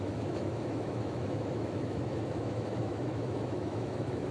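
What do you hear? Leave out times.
Steady engine and road noise inside a lorry cab cruising at highway speed.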